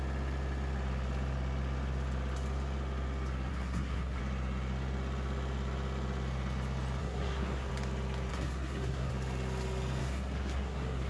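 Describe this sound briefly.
Kioti DK45SE tractor's diesel engine running steadily at working speed while it pulls a rotary cutter (bush hog) through brush, with a few faint cracks now and then.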